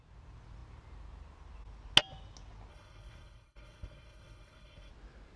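A single shot from a Weihrauch HW100KT PCP air rifle: one sharp crack with a brief ring, followed a moment later by a faint tick, over a steady low background hiss.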